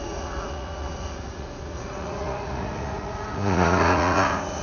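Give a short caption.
Tarot 450 electric RC helicopter flying out of sight.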